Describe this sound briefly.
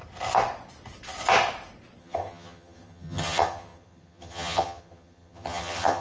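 Chef's knife chopping a red onion on a cutting board.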